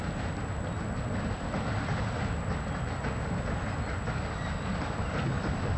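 Narrow-gauge steam train running slowly along the track: a steady rumble with scattered faint clicks from the wheels on the rails.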